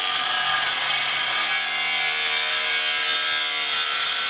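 Power grinder's abrasive wheel grinding steel: a steady harsh grinding noise with a few held whining tones that shift slightly in pitch.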